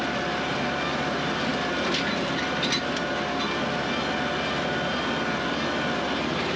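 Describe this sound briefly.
Compact tractor engine running steadily while its front-end grapple drags brush and a stump, with several sharp cracks and snaps of wood breaking.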